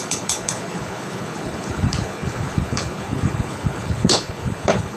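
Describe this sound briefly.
Metal spoon clinking against a stainless-steel pot and a glass as thick custard is scooped into the glass, in several short runs of light, quick clinks.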